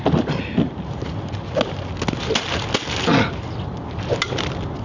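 Irregular sharp clicks and knocks, about eight of them, with short vocal sounds such as exclamations or laughter between them.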